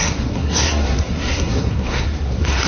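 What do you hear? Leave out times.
Hand pepper mill grinding peppercorns: short gritty rasping bursts, often in pairs, as the top is twisted back and forth.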